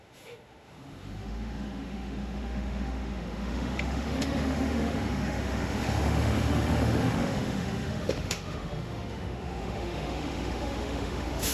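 Pierce fire engine's diesel engine pulling past at close range, building up, then easing off as it moves away. A short burst of air hiss near the end, typical of air brakes.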